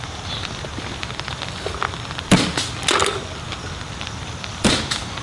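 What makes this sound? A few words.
paintball marker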